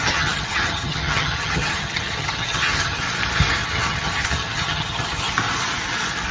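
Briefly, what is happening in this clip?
Ground chicken and onions sizzling in oil in a nonstick pan over medium-high heat, with a spatula stirring and scraping through the mix.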